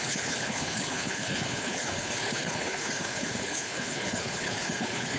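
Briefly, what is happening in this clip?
Open gondola wagons of a long freight train rolling past close by: a steady rumble and clatter of steel wheels on the rails.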